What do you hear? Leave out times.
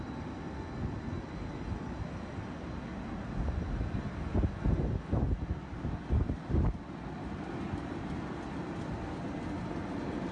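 Snack pellet extrusion line machinery running with a steady, loud mechanical noise.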